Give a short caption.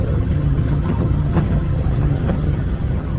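Excavator engine running with a steady low drone.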